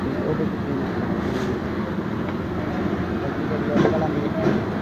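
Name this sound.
construction site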